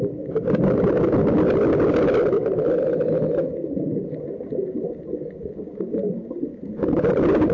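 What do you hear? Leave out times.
Muffled underwater sound picked up by a camera over a reef.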